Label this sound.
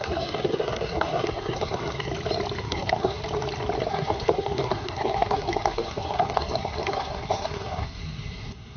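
water pouring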